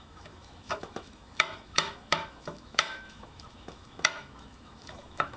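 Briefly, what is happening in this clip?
Metal fork clicking and scraping against an electric skillet as lean ground meat is chopped up and stirred while it browns: many quick, irregular taps.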